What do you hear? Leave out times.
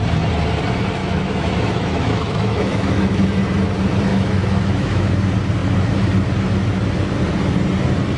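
Touchless LaserWash automatic car wash gantry working over the car, heard from inside the car.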